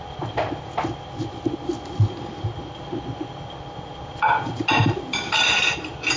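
Kitchen knife slicing through a watermelon wedge: a few faint clicks, then a run of loud, crisp crunches near the end as the blade cuts through the flesh and rind.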